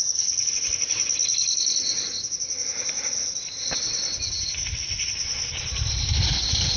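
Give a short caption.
Insects trilling in a steady high-pitched drone.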